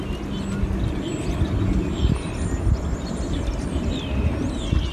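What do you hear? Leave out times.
A horse trotting on arena sand: dull, soft hoofbeats over a low rumble.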